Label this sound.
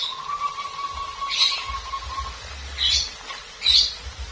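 spatula on wok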